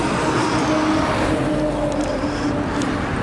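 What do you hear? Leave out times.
Road traffic on a busy main road: cars and buses driving past in a steady rush of tyre and engine noise.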